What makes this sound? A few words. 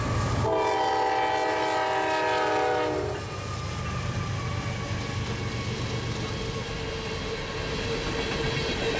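freight train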